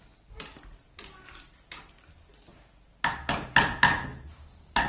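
Spoon knocking and scraping against a large steel stockpot while stirring a thick stew. A few light clacks come first, then a quick run of louder clacks about three seconds in and again near the end.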